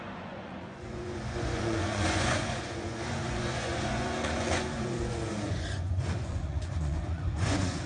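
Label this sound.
car engine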